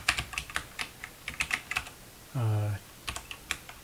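Typing on a computer keyboard: a quick run of keystrokes, a short break just past the middle, then a few more keys near the end.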